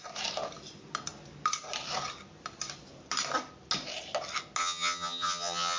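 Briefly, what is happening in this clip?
Metal ladle scraping and knocking inside a pressure cooker as khichdi is scooped out and served onto a steel plate: a string of irregular clinks and scrapes.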